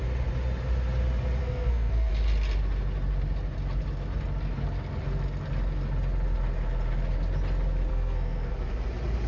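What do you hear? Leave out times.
Lovol 504 tractor's diesel engine running steadily.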